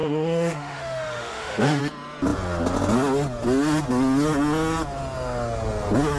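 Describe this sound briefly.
Yamaha YZ250F four-stroke motocross bike accelerating toward a jump, its engine note climbing and dropping several times as the rider rolls on the throttle and shifts gears. The rider gives a burst of throttle on landing to soften the impact.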